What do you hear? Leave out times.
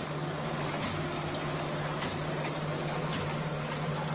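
Steel wire straightening machine running, its straightening drum spinning with wire feeding through: a steady motor hum under irregular clicks and rattles.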